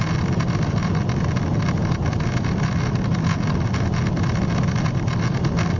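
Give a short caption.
Steady low roar inside the cabin of a Boeing 777-300ER climbing at altitude: its GE90-115B turbofans and the airflow over the fuselage, with no change in pitch or level.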